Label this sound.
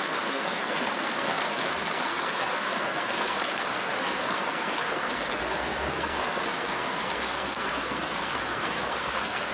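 river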